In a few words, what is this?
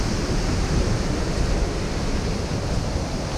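waterfall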